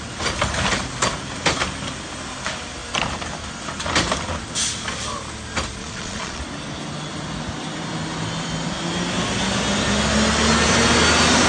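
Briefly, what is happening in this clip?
A CNG Autocar WXLL McNeilus front-loader garbage truck works a trash cart with its Curotto-Can automated arm. Metal clanks and knocks come from the gripper and cart, and the engine rises and falls in pitch as it drives the hydraulics.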